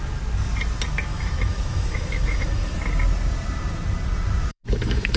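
Light clinks of small metal parts and tools being handled at a workbench over a steady low hum. The sound cuts out for an instant near the end, then sharper clicks follow.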